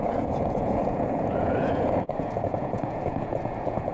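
Running footfalls on pavement as a person jogs with a husky on a chain leash: a quick series of sharp steps, several a second, after a brief dropout about two seconds in. Wind rushes on the microphone before the dropout.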